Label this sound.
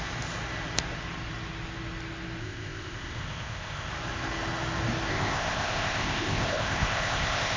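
room tone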